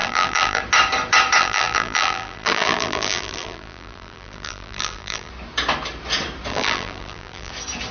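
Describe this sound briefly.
Slag being cleaned off a steel weld test coupon with hand tools.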